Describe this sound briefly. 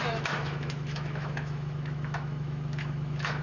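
An engine idling with a steady hum, over which metal clanks and clicks come from a ball-hitch trailer being coupled.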